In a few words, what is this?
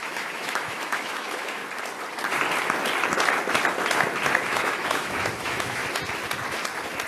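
audience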